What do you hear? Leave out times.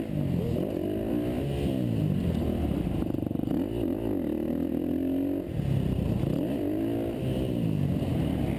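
KTM 350 four-stroke single-cylinder dirt-bike engine heard up close from the bike itself, revving hard and backing off over and over as the rider accelerates and brakes around a dirt track.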